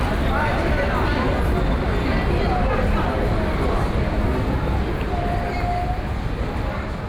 Shanghai, China - walking in the Street
walking in the Street, Binaural recording, Zoom H6+ Soundman OKM II